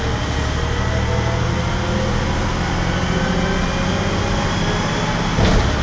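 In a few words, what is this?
bus engine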